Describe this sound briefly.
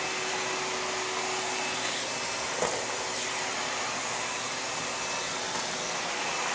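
Shop-Vac Contractor 92L500A 12-gallon, 5.5 HP wet/dry vacuum running steadily, sucking dirt and debris off a concrete floor through its wand, with a steady motor whine over the rush of air and an occasional sharp tick.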